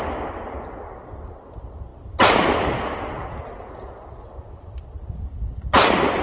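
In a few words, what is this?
pistol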